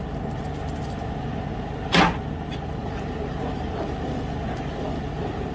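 Wooden spoon stirring a thick tomato curry sauce in a nonstick pan, with one sharp knock about two seconds in, over a steady low hum.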